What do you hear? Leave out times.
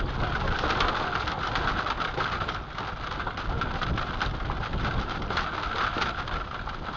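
Wind rushing over the microphone of a camera carried by a galloping rider, mixed with the thudding of horses' hooves on the dirt track.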